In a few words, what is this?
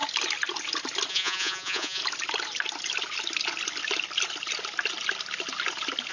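running water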